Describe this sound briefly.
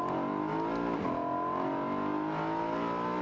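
BMW M3 engine heard from inside the cabin under hard acceleration.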